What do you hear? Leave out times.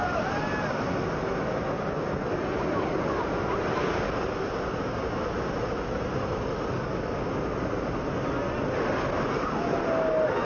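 Steady noise of a skydiving jump plane's engine and the wind rushing through its open cabin door.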